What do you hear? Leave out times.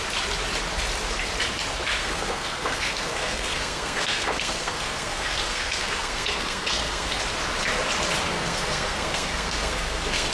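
Steady rain falling into a shallow puddle: a constant hiss with frequent, separate drop splashes close by.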